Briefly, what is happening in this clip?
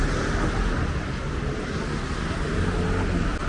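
Road traffic on a city street.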